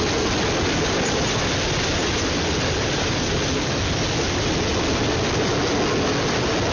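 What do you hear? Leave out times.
Fully loaded open-top coal cars of a Norfolk Southern freight train rolling past, their steel wheels running on the rails in a loud, steady noise.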